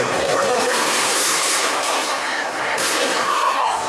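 Motocross bike engine revving, its pitch rising and falling, with a falling note near the end.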